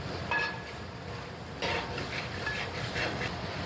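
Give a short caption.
Mutton and onion-tomato masala frying in coconut oil, a steady sizzle.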